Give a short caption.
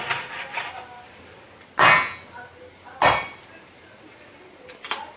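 Kitchen utensils knocking against a mixing bowl.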